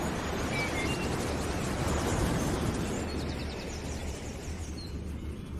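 Outdoor nature ambience: a steady rushing noise with a few short bird chirps over it.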